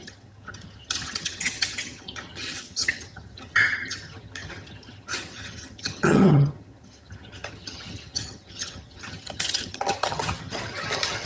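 Chewing and the irregular crackle and snap of boiled crab shells being cracked and picked apart with gloved hands. A brief hum from one of the eaters about six and a half seconds in is the loudest sound.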